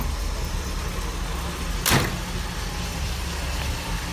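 1968 Ford Mustang GT500KR's 428 Cobra Jet V8 idling with a steady low rumble. A car door shuts once, loudly, about two seconds in.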